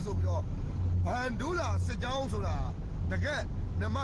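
A man talking inside a vehicle, with a steady low engine and road rumble running underneath the voice.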